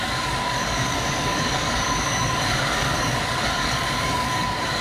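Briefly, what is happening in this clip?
Hammerhead sled sliding fast over groomed corduroy snow: a steady hiss and rumble of the runners on the snow, with a thin whine that comes and goes.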